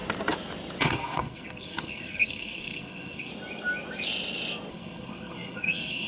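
A songbird singing a short, high, buzzy phrase three times, about two seconds apart, over a faint outdoor hiss. A few sharp clicks come about a second in and are the loudest sounds.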